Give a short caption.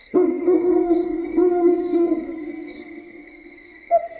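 An owl hooting.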